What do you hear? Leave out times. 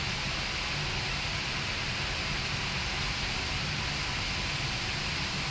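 Steady low rumble with an even hiss on the deck of the coastal ship MS Kong Harald under way: the ship's engine noise mixed with air rushing past the microphone.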